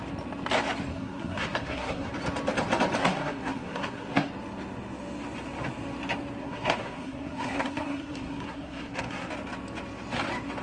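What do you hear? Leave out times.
Cat 428F backhoe loader's diesel engine running steadily.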